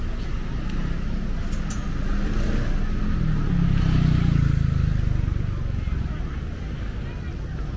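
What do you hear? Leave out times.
Street traffic: motorbike and car engines running and passing close by at low speed, with voices in the background.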